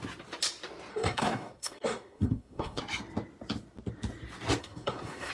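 Cardstock being handled on a paper trimmer and worktable: a string of short knocks, taps and paper scuffs as the sheet is lifted off the trimmer and laid down for folding.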